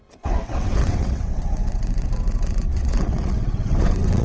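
Honda H22 four-cylinder engine in a Civic starting up about half a second in and running. The owner suspects a misfire. He later traces it to the spark plug wires for cylinders two and three being swapped.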